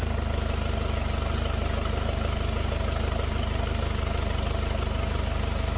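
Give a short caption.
2018 Mercury 150 four-stroke outboard's four-cylinder engine being started: after a low steady hum and a short beep.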